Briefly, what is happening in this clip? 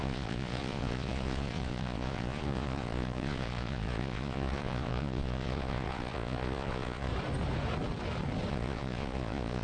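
Steady wind noise on the microphone mixed with the engine and road noise of a Yamaha NMAX scooter with an aftermarket RS8 CVT, under way at speed.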